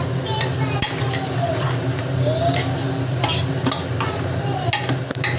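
Metal spoon stirring a thick mutton-and-masala mixture as it sautés in a steel pressure-cooker pot, with sharp clinks and scrapes against the pot's side, over a steady low hum.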